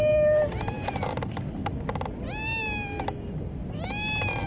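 Domestic cat stuck high in a tree, meowing four times: the first meow is the loudest and is held at a steady pitch, and the others rise and fall in pitch.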